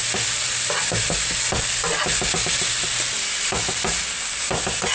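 Sliced napa cabbage, carrot and hot dog sizzling in a nonstick frying pan as they are stirred, with a steady hiss and irregular clicks and scrapes of the utensil against the pan.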